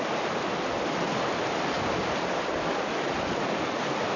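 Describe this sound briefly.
River rapids: whitewater rushing steadily over rocks.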